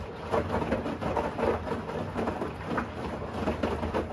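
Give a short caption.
Bosch Series 6 i-dos front-loading washing machine drum turning in the wash phase, with wet laundry and water sloshing and knocking as it tumbles.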